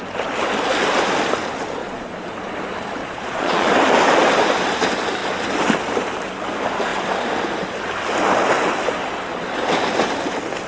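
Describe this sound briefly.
Small sea waves washing over the rocks of a breakwater.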